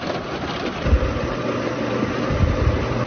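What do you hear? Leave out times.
Steady rain, an even hiss.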